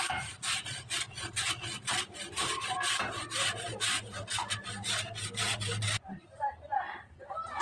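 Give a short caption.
A coconut half grated on a flat stainless-steel hand grater.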